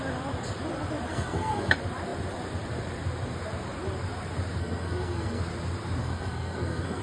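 Low background chatter of several people over a steady rush of water from a small rock waterfall, with one sharp click about two seconds in.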